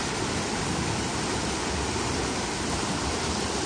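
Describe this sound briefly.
Clear mountain stream rushing over rocks in small rapids, a steady sound of moving water.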